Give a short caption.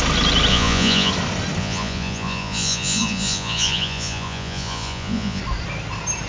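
Birds calling in the bush, many short chirps and trills repeated in quick phrases.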